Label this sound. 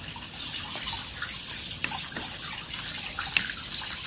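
trickling water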